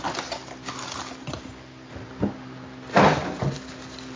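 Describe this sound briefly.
A cardboard trading-card mega box being torn open and its foil card packs crinkling and tearing as they are handled and opened.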